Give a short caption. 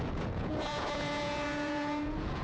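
Two long blasts of an Indian Railways electric locomotive's horn.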